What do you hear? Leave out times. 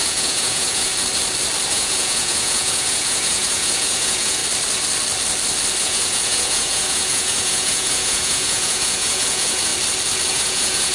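Lego Technic electric motors driving plastic gears, running steadily with a fast, fine ratcheting whir as the model platform tilts and moves.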